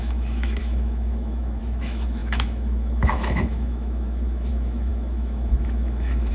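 Baseball cards being flipped and slid across one another in the hands: a handful of short papery swishes and flicks, the clearest about two and a half and three and a half seconds in, over a steady low hum.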